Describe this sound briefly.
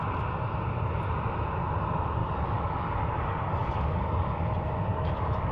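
Boeing 737-700 BBJ's CFM56-7B turbofan engines running as the jet taxis: a steady jet hum with a deep rumble underneath.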